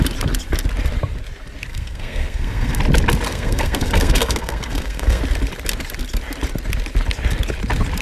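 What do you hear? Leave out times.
Knolly Fugitive mountain bike descending dirt singletrack at speed: tyres rolling over dirt and roots, with frequent rattles and knocks from the bike over the bumps.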